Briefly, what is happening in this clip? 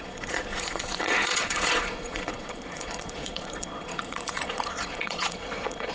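A person biting and chewing fried chicken close to the microphone: irregular crunches and mouth clicks.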